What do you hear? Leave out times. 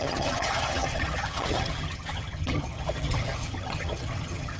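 Water trickling and splashing around a small boat.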